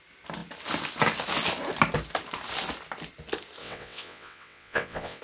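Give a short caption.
Plastic wrapping crinkling and rustling in irregular bursts as a keyboard is unpacked from its box and clear plastic bag.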